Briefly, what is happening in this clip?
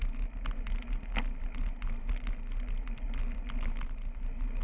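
Steady rumble of wind and road vibration picked up by a handlebar-mounted camera on a moving bicycle, with scattered sharp knocks and rattles.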